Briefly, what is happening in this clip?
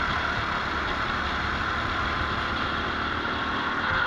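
Racing kart engine running hard, heard from an onboard camera on the kart, its pitch sliding up and down as the driver accelerates and lifts through the corners.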